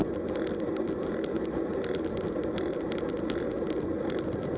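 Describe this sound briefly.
Road bike rolling fast on asphalt at about 38 km/h, heard from a camera mounted on the bike: a steady rush of tyre and wind noise with small clicks and knocks from bumps in the road.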